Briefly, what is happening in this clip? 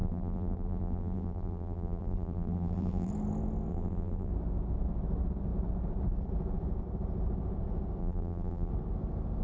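A 1971 Volkswagen Super Beetle's 2.0-litre engine running steadily at low road speed, heard from inside the car, with a continuous low drone and engine hum.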